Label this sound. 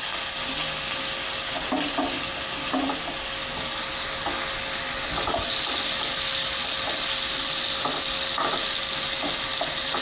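frying onions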